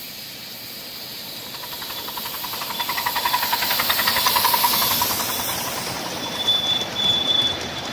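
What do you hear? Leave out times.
A 1/8-scale live-steam Pennsylvania Railroad K4sa locomotive and its passenger cars running past at speed, with steam hiss and a rapid, regular beat.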